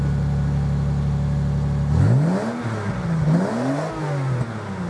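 1994 Toyota Supra's naturally aspirated straight-six idling through its new smaller-diameter cat-back exhaust, then blipped three times from about two seconds in, the pitch rising and falling with each blip before dropping back toward idle near the end.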